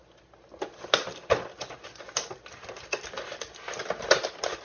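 Stiff clear plastic blister packaging of a carded action figure being handled, giving irregular sharp crackles and clicks.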